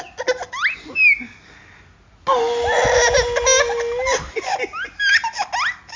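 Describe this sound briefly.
A baby laughing in short bursts, with rising high-pitched squeals.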